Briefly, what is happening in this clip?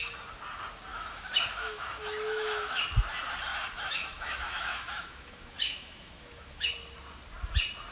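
Wild birds calling.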